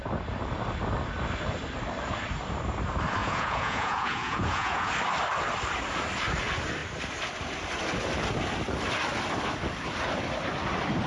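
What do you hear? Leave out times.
F/A-18 Hornet fighter jet's twin engines on landing approach with gear down, passing low.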